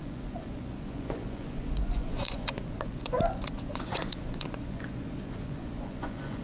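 Three-week-old border collie puppy scrabbling in a plastic whelping bed: a quick run of sharp taps and clicks lasting about two seconds, in the middle.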